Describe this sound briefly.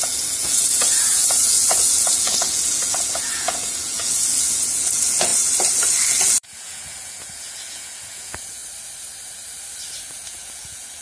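Chopped onions and fennel seeds frying in hot oil in a nonstick pan, sizzling loudly, with light knocks and scrapes of stirring.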